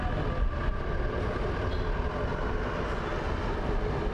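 Steady engine noise: a continuous low rumble with a steady whine above it.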